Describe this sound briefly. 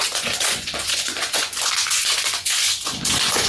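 Plastic ice cream sandwich wrappers crinkling and rustling as they are peeled open.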